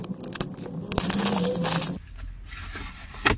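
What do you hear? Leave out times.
Plastic shrink-wrap being torn and crinkled off a small cardboard box by nitrile-gloved hands.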